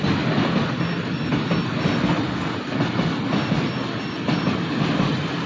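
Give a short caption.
Freight train of flatcars loaded with long steel rails rolling past, a steady rumble with wheel clatter.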